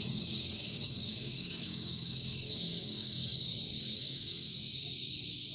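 A chorus of cicadas singing in the trees: a loud, steady, high-pitched buzz that does not let up.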